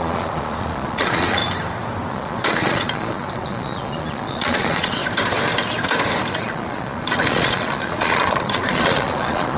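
A gas walk-behind lawn mower's recoil starter cord yanked several times, a short sharp pull sound every second or so, over a steady low outdoor background.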